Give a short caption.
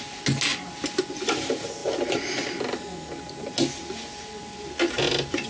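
Domestic electric sewing machine stitching slowly, topstitching close to the edge: a faint motor hum that starts and stops in short runs, with scattered light clicks from the needle and fabric handling.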